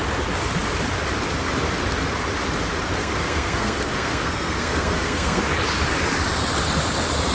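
Steady outdoor ambience of a wide river flowing, with wind rumbling on the microphone.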